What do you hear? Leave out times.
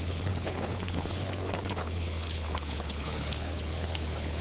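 Off-road vehicle engine running steadily at a constant pitch while driving on a dirt trail, with wind buffeting the microphone and scattered small clicks and rattles.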